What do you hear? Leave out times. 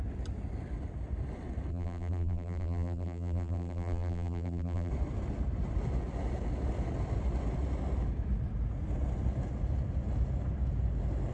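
Steady low rumble of a car on the move, heard from inside the cabin.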